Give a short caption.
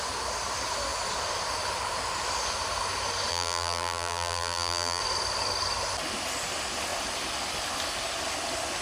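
Steady rush of river water pouring over a low weir and through small rapids.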